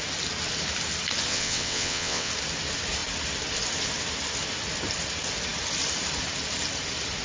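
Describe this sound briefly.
Whole baby octopus deep-frying in a pot of oil: a steady crackling sizzle, with a few light clicks.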